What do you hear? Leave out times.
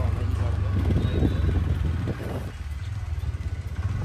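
Motorcycle running along a town road, heard from the rider's seat as a steady low rumble of engine and wind noise on the microphone.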